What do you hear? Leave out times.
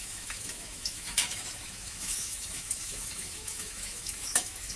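Sliced onions sizzling steadily in hot oil in a metal pan as they fry toward beresta, with a metal spatula stirring them and knocking sharply against the pan a few times.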